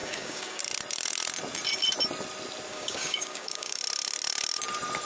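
Hand-held steel wire brush scrubbing a fresh weld on square steel tubing to clean off slag and spatter, heard as a few harsh scratchy bursts with light metallic clinks.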